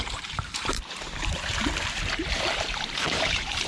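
Wind rumbling on the microphone over splashing, trickling water, with a few short knocks, the sharpest about a second in.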